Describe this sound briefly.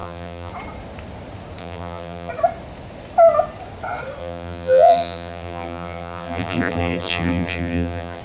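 Steady high-pitched insect chorus.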